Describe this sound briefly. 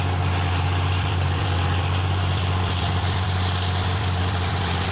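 Oliver 1855 tractor's six-cylinder turbo diesel running steadily: a deep, even drone with a dense rush of engine noise over it.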